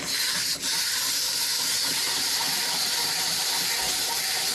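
Several mini plastic wind-up toys walking at once, their clockwork motors giving a steady, high whirring hiss. Two light clicks in the first second as they are set down.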